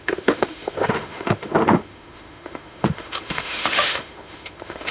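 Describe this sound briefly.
A plastic Sharpie marker case and a paper pad handled on a lap: scattered clicks and knocks, with several bursts of paper rustling as pages are flipped.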